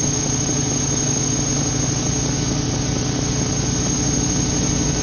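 Steady low hum and hiss with a constant thin high-pitched whine: the background noise of an old TV broadcast recording, with no distinct sound event.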